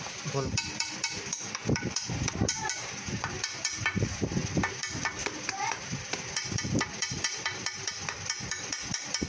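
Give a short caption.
Quick, irregular small metal clicks and taps of steel bolts and a spanner being handled and set through the holes of a cardboard gasket on a steel cover plate.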